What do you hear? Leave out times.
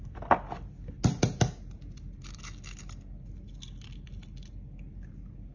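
Eggs being cracked and their shells pulled apart by hand over a plastic mixing bowl to separate the whites from the yolks.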